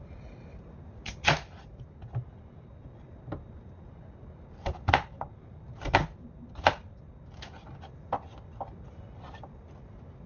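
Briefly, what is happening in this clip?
Kitchen knife chopping food on a cutting board: separate, irregularly spaced chops.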